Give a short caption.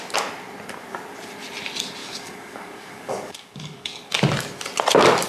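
Irregular crinkling and rustling of a paper seed packet and thin plastic seedling trays being handled, with clear sticky tape pulled from its roll.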